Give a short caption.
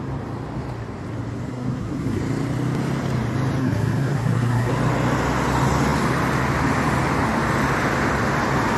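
Road traffic passing on a wet road.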